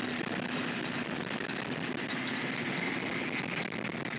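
Sandrail dune buggy driving fast over a dirt desert track: the engine runs steadily under a loud wash of noise, with many sharp rattles and knocks from the buggy bouncing.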